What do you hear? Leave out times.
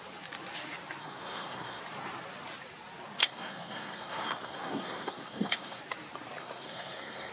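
Steady high-pitched insect chorus, two even tones that run without a break, broken by a few sharp clicks.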